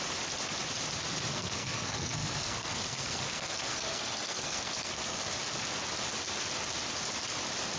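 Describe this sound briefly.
Steady rain falling on a street and parked cars during a thunderstorm.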